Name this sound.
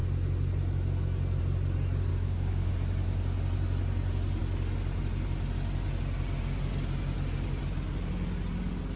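diesel engine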